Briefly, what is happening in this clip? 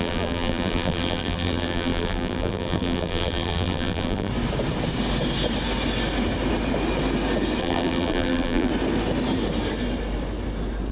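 Class 390 Pendolino electric multiple unit pulling out and running past close by.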